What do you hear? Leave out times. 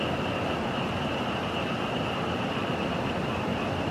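Heavy rain falling steadily, with a dense chorus of frogs calling continuously over it as one unbroken high-pitched trilling band.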